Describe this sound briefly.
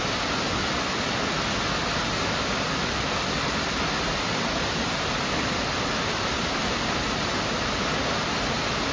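Miners Falls, a waterfall pouring over a sandstone cliff into a rocky pool, rushing steadily with an even, unbroken noise of falling water.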